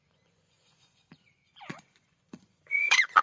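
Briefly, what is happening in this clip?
White francolin (teetar) calling.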